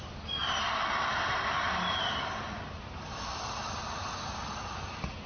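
A woman's deep, slow breath, one long soft hush lasting about two seconds, then the next deep breath beginning near the end.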